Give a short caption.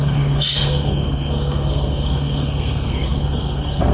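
Steady high-pitched insect chirring over a low steady hum, with a few sharp clicks.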